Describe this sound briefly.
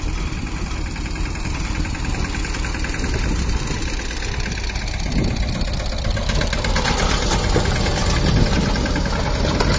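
Swaraj tractor's diesel engine running steadily under load while it pulls a rock-weighted box leveler over tilled soil.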